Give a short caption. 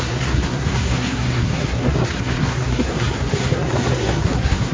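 A small boat's motor running steadily at cruising speed, a constant low hum, with water rushing past the hull and wind buffeting the microphone.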